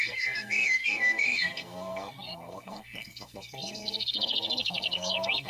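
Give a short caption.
Birds chirping.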